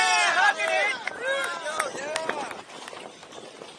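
Spectators beside the course shouting and cheering at close range as the rider passes, several high voices overlapping and fading out after about three seconds. A few sharp clicks come in the middle, and a quieter rushing noise of riding over dirt follows.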